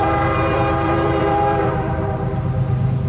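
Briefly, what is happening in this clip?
Diesel freight locomotive approaching.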